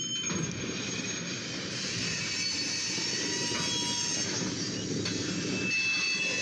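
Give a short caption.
Covered grain hopper cars of a freight train rolling past, a steady rumble of wheels on rail with thin high wheel squeals that come and go. Heard through the windshield from inside a car.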